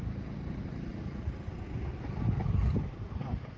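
Wind buffeting the microphone as a low, rumbling noise, gusting louder about two seconds in.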